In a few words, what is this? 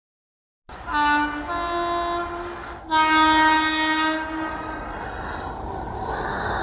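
train horn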